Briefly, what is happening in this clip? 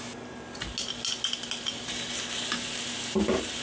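Onion and garlic sizzling in oil in a nonstick frying pan while a spatula stirs them.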